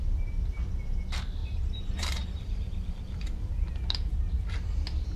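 A few light metallic clicks and taps as steel pushrods are drawn out of a Buick Stage II V6's cylinder head and handled, over a steady low hum.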